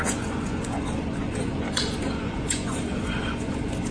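Close-miked eating: soft chewing of a bitten piece of fried food, with a couple of faint mouth clicks or smacks, one about two seconds in and another shortly after, over a steady low hum.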